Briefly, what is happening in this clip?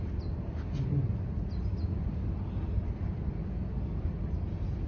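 Outdoor ambience: a steady low rumble.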